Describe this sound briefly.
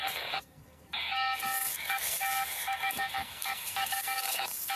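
Hidden foxhunt transmitter's steady beeping tone, heard loudly through a handheld ham radio receiver's speaker as a rapidly pulsing high tone.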